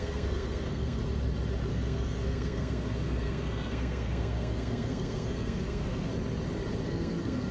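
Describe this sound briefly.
Steady low engine hum over a continuous hiss, with the hum's pitch shifting a couple of times: a motor vehicle idling close by amid street traffic.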